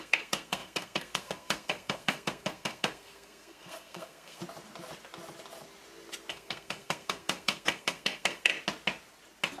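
Stiff oil-painting brush stippled against a stretched canvas on an easel, dabbing in grass: a fast run of taps, about six a second, that thins out about three seconds in and picks up again a few seconds later.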